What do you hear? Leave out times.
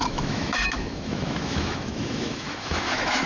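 Small frying pan clinking and scraping against a backpacking gas stove's pot supports as it is wiped clean by hand.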